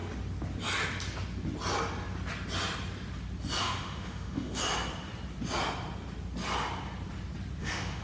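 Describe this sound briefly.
A man breathing hard from exertion.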